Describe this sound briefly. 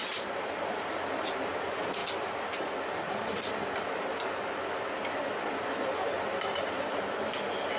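Metal spoons clinking against each other and against ceramic plates.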